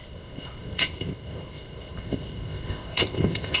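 Metal fork clinking against a ceramic bowl as sausages are worked with it: one sharp clink about a second in, then a quick cluster of clinks near the end.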